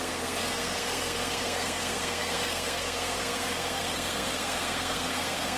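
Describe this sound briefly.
TYM T233 compact tractor's diesel engine running steadily at low speed.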